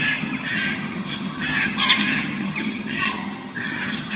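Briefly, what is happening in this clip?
Crows cawing and a gull calling over one another, many short calls in quick succession, above a steady low background rumble.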